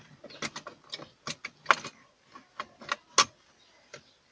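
Hard plastic console trim in a Chevrolet Aveo being handled and pressed back into place, giving a string of uneven clicks and clacks, with louder snaps about two seconds in and again about a second and a half later.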